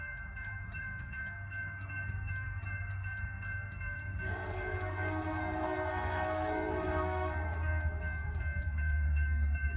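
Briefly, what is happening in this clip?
Grade-crossing warning bell ringing steadily in a rhythmic pulse as a diesel freight train approaches, its low rumble growing louder. The lead locomotive, an NS SD70ACe, sounds its horn in two long blasts.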